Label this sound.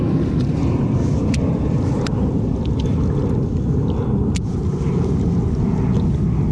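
fabric rustle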